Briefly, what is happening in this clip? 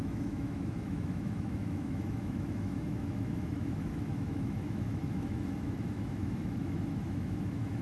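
Steady jet cabin noise beside the Boeing 777-200ER's Rolls-Royce Trent 892 engine on approach.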